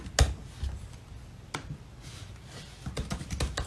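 Irregular light clicks and taps of typing, spaced out at first, then a quick run of them near the end.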